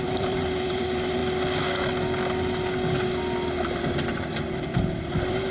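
High Speed Crusher portable car crusher running, its engine and hydraulics giving a steady whine over a dense mechanical din. About five seconds in the whine sags briefly and recovers, with a couple of knocks of metal as it works the car.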